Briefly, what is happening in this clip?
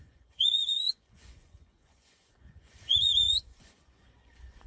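Handler's whistled commands to a working sheepdog: a string of short, sharp notes, many sliding up or down in pitch.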